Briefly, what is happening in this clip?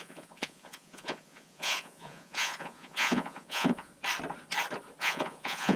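Hand ratchet wrench clicking in quick runs of strokes while a transmission mount bolt is worked loose, with a low rumble at two points.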